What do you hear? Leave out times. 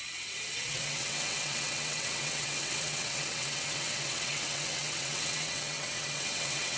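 Homemade polisher built from a washing machine's spin motor, which has no start capacitor.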